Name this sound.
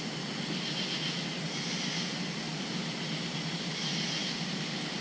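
insects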